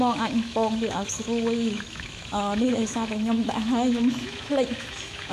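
Field rat meat coated in satay paste sizzling as it fries in a shallow pool of oil in a steel wok. A person's voice comes and goes over the frying.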